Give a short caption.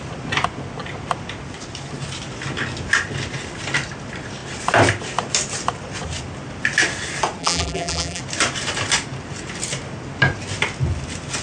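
Hands handling and fitting parts on a model steam traction engine: irregular clicks and light metallic taps as small parts are knocked and set in place.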